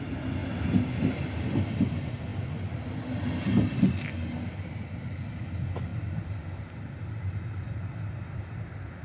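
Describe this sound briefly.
n-Wagen passenger coaches rolling past as a train pulls out of the station, a steady rumble with wheels clacking over the rail joints.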